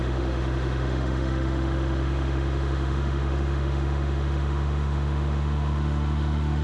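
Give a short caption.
Peterbilt 362 cabover's Caterpillar 3406B diesel pulling a loaded trailer under power, heard from behind the cab.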